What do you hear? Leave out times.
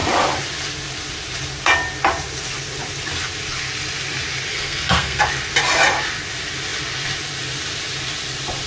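Meat and chopped onion sizzling in a frying pan, a steady hiss, while a spatula stirs them, scraping and clicking against the pan about fifteen times.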